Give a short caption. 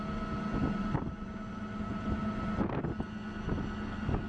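Vehicle running along a road, heard from on board: steady engine and road noise.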